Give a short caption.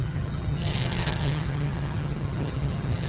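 Road traffic noise: a steady engine rumble.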